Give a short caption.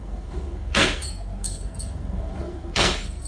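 Bo shuriken, straight steel throwing spikes thrown without spin, striking a target board one after another.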